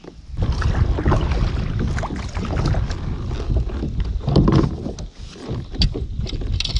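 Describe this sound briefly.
A small fishing boat being moved and handled on the water.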